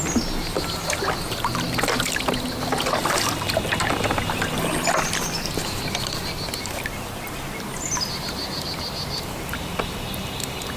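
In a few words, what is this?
songbird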